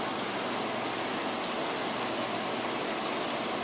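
Steady, even background hiss with no distinct event in it.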